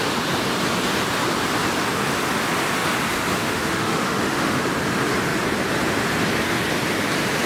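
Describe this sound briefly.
Steady rush of breaking ocean surf, an even noise with only slight slow rises and falls.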